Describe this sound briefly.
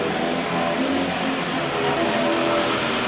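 John Deere pro stock pulling tractor's turbocharged diesel engine at full throttle hauling a weight-transfer sled, with a high turbocharger whistle held steady above the engine noise, getting slowly louder.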